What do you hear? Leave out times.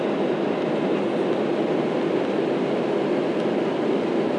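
Steady cabin noise of a jet airliner in flight after takeoff: the low rumble of the wing-mounted engines and rushing airflow, heard from a window seat over the wing.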